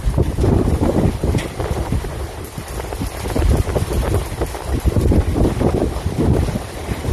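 Wind buffeting the microphone in uneven, low rumbling gusts.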